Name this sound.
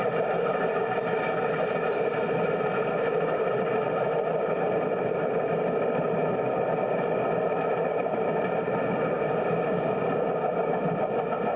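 steam locomotive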